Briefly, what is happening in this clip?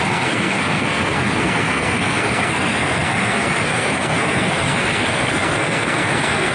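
Floodwater from an overflowing lake rushing over a stone weir and down its outflow channel: loud, steady white-water noise.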